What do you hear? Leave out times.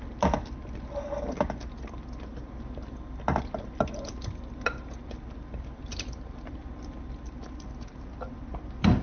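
Cookware clinking and knocking as blackberries are scraped from a glass bowl into a stainless steel pot with a plastic slotted spoon and a glass pot lid is handled. The sharp knocks are scattered.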